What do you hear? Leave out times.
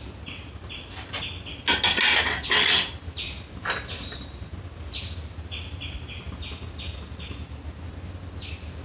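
Glass bowls and a steel spatula knocking and clinking on a kitchen counter: a few scattered knocks.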